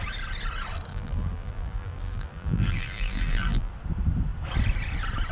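Penn Slammer 4500 spinning reel being cranked in bursts of about a second, roughly every two seconds, as a hooked largemouth bass is fought in. A steady low wind rumble on the microphone runs underneath.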